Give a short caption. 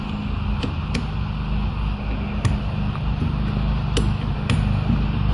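Scattered light metal clicks of a small combination wrench and steel bolts on a starter motor's end cap as the 8 mm bolts are loosened and turned out, about seven clicks at irregular intervals. A steady low hum runs underneath.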